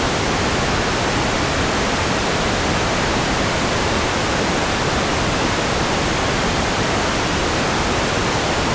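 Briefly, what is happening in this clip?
Loud, steady static hiss that does not change.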